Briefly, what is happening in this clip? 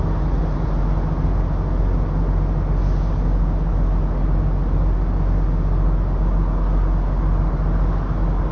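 Semi-truck diesel engine idling steadily.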